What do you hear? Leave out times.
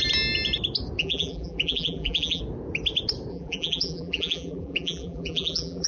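Female European goldfinch calling.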